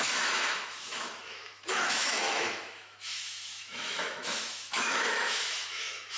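A lifter's heavy, forceful breaths, three sharp rushes about two to three seconds apart, each fading away: bracing and psyching up over a loaded elephant deadlift bar before the pull.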